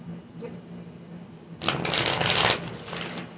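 A deck of oracle cards being shuffled by hand: a dense papery shuffle starts about one and a half seconds in and lasts about a second and a half, followed by a single sharp click near the end.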